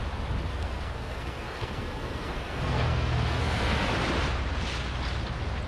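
Dive boat's engine idling with a steady low hum while small waves wash onto the sand; the wash swells about two and a half seconds in.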